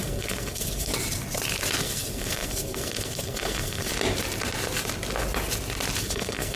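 Gym chalk crushed and crumbled by hand: dry crunching with irregular sharp cracks.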